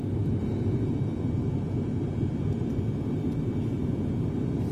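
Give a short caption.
ATR turboprop airliner's engines and propellers heard from inside the cabin: a steady, loud drone with a few thin, steady high tones above it.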